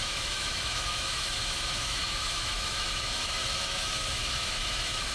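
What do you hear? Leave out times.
Steady background rumble and hiss with no distinct events.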